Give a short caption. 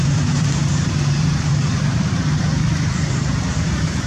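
Steady low rumble of motor traffic, unbroken and even in level.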